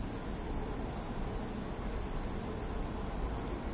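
Night insects, crickets by their sound, trilling steadily in one continuous high note, over a faint low background rumble.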